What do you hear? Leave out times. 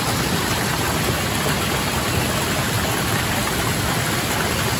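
Steady, even splashing of hot-spring water pouring from a rock spout into an open-air rock bath.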